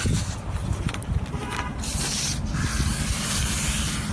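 A hand pressing and sliding along a car's rubber roof-channel trim strip to seat it, with a brushing, hissy rub about two seconds in, over a low steady rumble.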